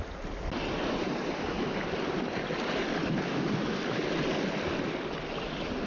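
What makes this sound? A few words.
sea waves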